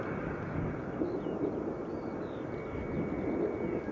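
Boeing 737 MAX 8's CFM LEAP-1B turbofan engines running as the airliner rolls out along the runway after landing: a steady rumble. Faint high chirps sound above it.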